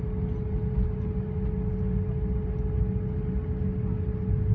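Steady cabin noise inside a jet airliner in flight: a loud, even low rumble from the engines and airflow, with a constant droning tone above it.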